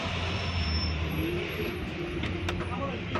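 SUV tailgate closing, with a sharp click about two and a half seconds in as it latches, over a steady low rumble.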